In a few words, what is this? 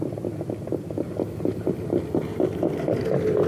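horse hooves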